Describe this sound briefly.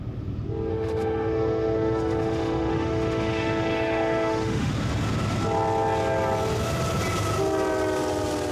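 Horns of approaching Norfolk Southern diesel freight locomotives sounding long, long, short, long, the crossing signal, over a rumble of engines and wheels that grows louder as the train nears. The last blast drops slightly in pitch as the lead unit reaches the listener.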